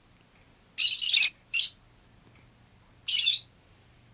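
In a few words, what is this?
lovebird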